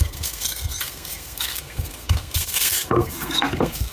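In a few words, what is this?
plastic wrap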